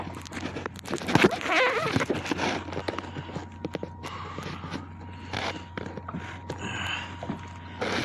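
A hooked catfish being brought up on a fishing line beside a kayak, with clicks and knocks of handling throughout; near the end the catfish splashes at the surface.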